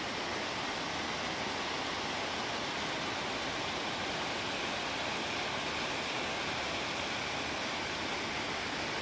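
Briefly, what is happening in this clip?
Floodwater pouring in sheets over a stepped concrete dam spillway and splashing onto broken slabs and rocks below: a steady rushing of water.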